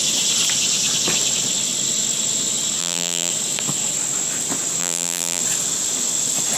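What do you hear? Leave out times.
A steady high-pitched insect chorus, with scattered sharp clicks and knocks as a dog noses and paws at a turtle's hard shell among dry leaves.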